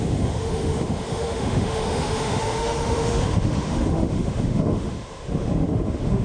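Boeing 737's twin jet engines at high thrust, heard from behind the airliner as it starts its takeoff roll: a heavy, steady rumble of jet blast with a whine rising in pitch a second or two in. The rush dips briefly near the end.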